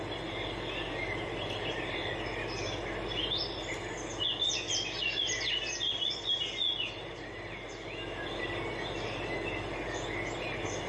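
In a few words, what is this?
birds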